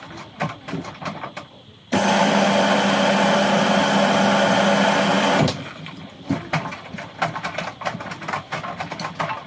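Hoover H-Wash 350 front-loading washing machine early in a cotton 60° wash, its drum tumbling wet towels with irregular soft knocks and clicks. About one and a half seconds in, a loud, steady mechanical run starts suddenly and lasts about three and a half seconds before cutting off.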